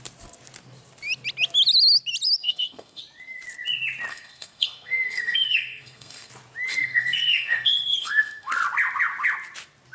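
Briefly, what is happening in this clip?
Caged white-rumped shama singing.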